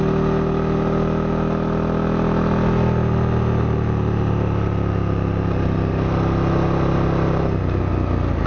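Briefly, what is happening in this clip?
KTM 1290 Super Duke GT's V-twin engine running under way.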